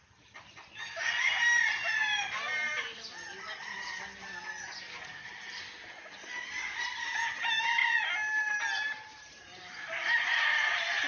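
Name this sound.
rooster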